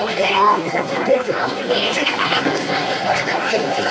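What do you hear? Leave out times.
Several voices talking over one another in a steady chatter, with no single clear speaker.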